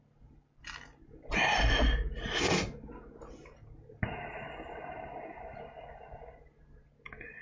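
A man's long sigh, a loud breathy exhale about one and a half seconds in. A fainter steady hiss follows for a couple of seconds.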